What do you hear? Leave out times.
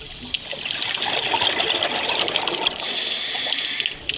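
A scuba diver breathing through a regulator underwater.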